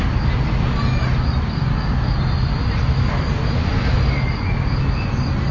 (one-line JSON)
{"title": "Meylan, France - Weddings photos in the park", "date": "2013-06-15 18:05:00", "description": "There were 3 Weddings in the same time in the same place for making photos.", "latitude": "45.21", "longitude": "5.78", "altitude": "240", "timezone": "Europe/Paris"}